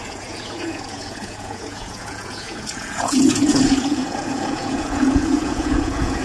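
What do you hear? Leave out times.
Water from a hose pouring into a plastic bucket.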